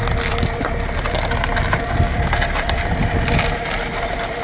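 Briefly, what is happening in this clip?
A burning Volkswagen Scirocco: irregular crackling and snapping with sharp pops, over a low rumble.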